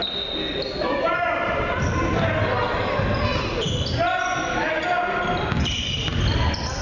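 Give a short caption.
A basketball bouncing on a hardwood gym floor among the voices of players and spectators talking and calling out, echoing in a large gym.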